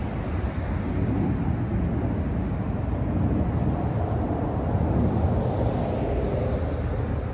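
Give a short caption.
Steady outdoor background noise: a low rumble with a hiss above it, rising and falling a little in loudness, with no distinct event.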